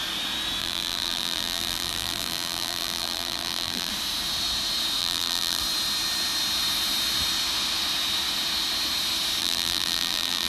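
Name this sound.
jet engine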